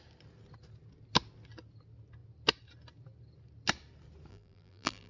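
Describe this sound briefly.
An Ames folding military shovel chopping into heavy, rocky clay soil.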